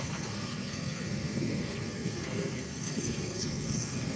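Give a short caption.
Rural outdoor ambience over open paddy fields: a steady high-pitched drone, with faint bird chirps now and then.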